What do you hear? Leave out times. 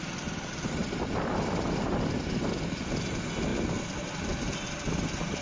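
Steady traffic and wind rush heard from a vehicle moving along a road bridge, with other vehicles passing.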